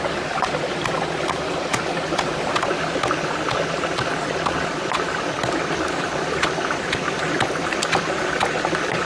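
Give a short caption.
Sharp, irregular knocks and taps of food being prepared by hand, ending with a pestle pounding red chilies and garlic in a mortar, over a steady background hiss.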